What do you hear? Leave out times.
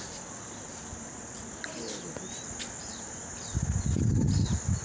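Crickets chirring as a steady high hum, with a few short bird chirps.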